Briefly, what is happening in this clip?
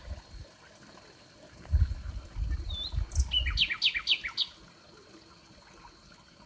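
Nightingale singing.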